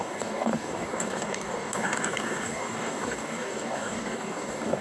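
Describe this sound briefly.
Water trickling from a squeezed soft plastic pouch through an inline squeeze filter into a plastic bottle, with frequent sharp crinkles and crackles from the pouch as it is wrung.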